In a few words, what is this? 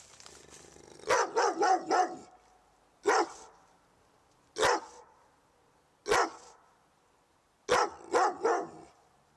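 dog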